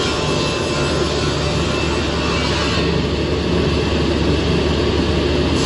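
Multi-blade circular ripsaw running and ripping wood fed through it: a steady sawing noise with a high hiss that eases off past the middle and comes back near the end.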